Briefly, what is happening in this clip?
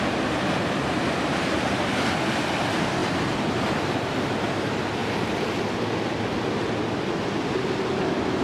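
Ocean surf: waves breaking and washing up the shore in a steady, unbroken rush of noise.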